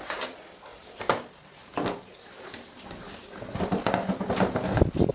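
Parts of an old Miyako fan motor and its wiring being handled and taken apart on a wooden workbench: scattered separate clicks and knocks, then from about four seconds in a fast, continuous rattling scrape that grows louder.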